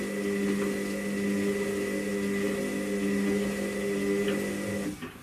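Front-loading washing machine's drum motor running with a steady hum as it turns the wash load. It stops about four and a half seconds in, followed by a sharp click.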